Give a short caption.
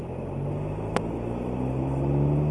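Car engine accelerating, heard from inside the cabin.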